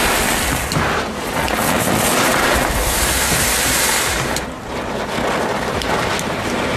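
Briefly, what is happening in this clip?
A small Class 1 ground firework burning with a steady hiss and scattered crackles.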